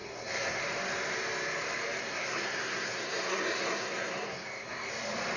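Steady machine noise, a loud hiss with a faint hum underneath. It starts about half a second in and dies down near the end.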